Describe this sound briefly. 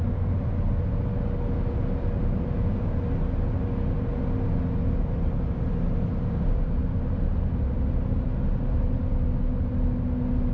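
Mercedes Actros truck driving at a steady speed: a constant low engine drone mixed with road and tyre noise, its hum holding a near-steady pitch.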